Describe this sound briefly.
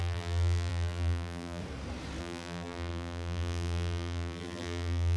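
Small single-cylinder four-stroke engine of a Honda 50 step-through motorcycle running as it is ridden, heard at a distance.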